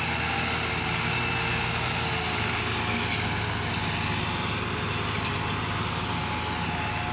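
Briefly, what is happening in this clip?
Massey Ferguson 260 tractor's three-cylinder diesel engine running hard and steadily while hauling an overloaded sugarcane trolley, straining under a load heavy enough to lift its front wheels.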